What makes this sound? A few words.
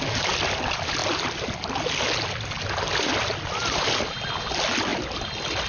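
water splashing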